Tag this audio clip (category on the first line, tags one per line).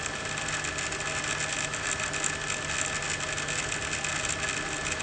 Sound effects > Objects / House appliances
heating
hydraulics
mechanics
mechanism
pipes
system
water